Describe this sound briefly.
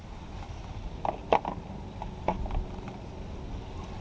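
A few light metallic clinks and knocks from hand tools and parts being handled, one of them ringing briefly, over a low outdoor rumble.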